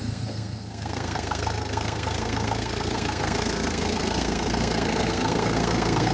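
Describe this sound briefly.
Tractor's diesel engine running with a steady low drone.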